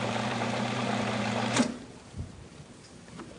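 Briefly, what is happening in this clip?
Robot Coupe food processor motor running steadily as it blends the aioli.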